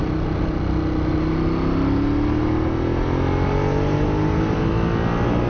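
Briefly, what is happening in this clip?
Ducati Monster 821's L-twin engine pulling along a winding road, its note rising under acceleration and dropping at each gear change.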